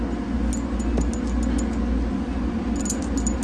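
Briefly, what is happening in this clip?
Light jingling and clicking in short clusters, as a cat in a wire shelter cage plays with a string wand toy and is petted, over a steady low hum.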